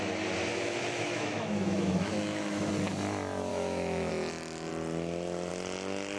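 Racing sidecar outfit's engine running hard as it sweeps past through a bend. Its pitch drops as it goes by, about halfway through, then climbs slowly as it accelerates away.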